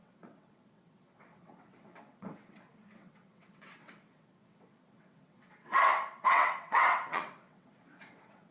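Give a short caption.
Corgi puppy play-barking.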